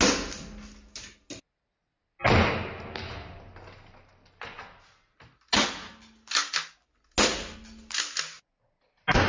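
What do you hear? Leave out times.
T4E HDX 68 CO2 launcher firing, each shot a sharp pop, with hits on a wooden table target.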